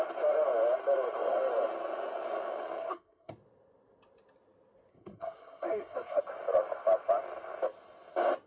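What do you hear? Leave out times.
Amateur radio voice transmissions relayed through the International Space Station's FM repeater, heard over the receiver as thin, noisy, band-limited speech. Four transmissions switch on and off abruptly as stations key up and drop off, with short quiet gaps between them.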